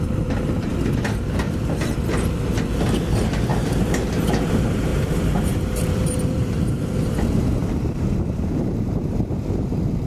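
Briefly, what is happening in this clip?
Heavy construction machinery running steadily: a low diesel engine rumble with metallic rattling, as a crawler crane hoists a long steel pile casing.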